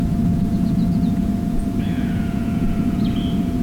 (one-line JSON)
{"title": "neoscenes: Pool Creek Canyon ambience", "date": "2007-06-21 22:35:00", "description": "Pool Creek Canyon ambience, on the summer Solstice", "latitude": "40.50", "longitude": "-109.04", "altitude": "1719", "timezone": "US/Arizona"}